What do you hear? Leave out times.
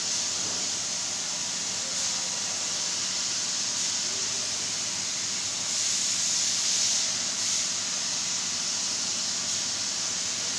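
Compressed-air spray gun hissing steadily as it sprays colour onto a wooden door.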